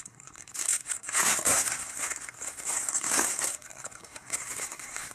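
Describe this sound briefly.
The red paper wrapper of an old Chinese firecracker pack being torn open and crumpled by hand, in several crinkling bursts.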